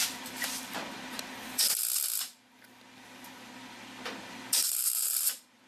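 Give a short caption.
MIG welder laying a row of short tack welds on a sheet-steel fender.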